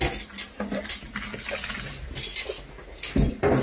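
Light clatter and rustling of food containers and a drink cup being handled on a table, with a louder knock about three and a half seconds in.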